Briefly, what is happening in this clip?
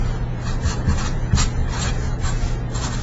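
Sharpie felt-tip marker writing on paper: a quick series of faint, short strokes as numbers are written down.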